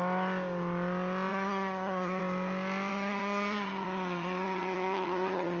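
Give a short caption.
An off-road SUV's engine held at high revs, the pitch wavering up and down as it works through mud.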